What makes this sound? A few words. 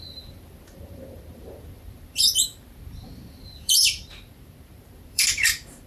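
lovebird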